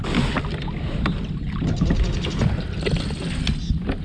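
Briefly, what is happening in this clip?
Water lapping against a plastic fishing kayak's hull, with a low wind rumble on the microphone and a few scattered light knocks and clicks.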